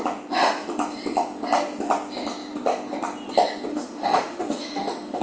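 Trainers landing on a thin exercise mat over a tiled floor in quick, light skipping footfalls, about four a second in an uneven, paired rhythm.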